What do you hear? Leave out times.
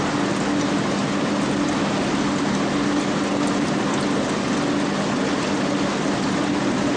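Steady rushing water noise with a low steady hum from a marine aquarium's circulation pumps and water flow.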